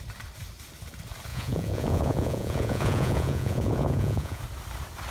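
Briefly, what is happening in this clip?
Wind rumbling on a phone's microphone.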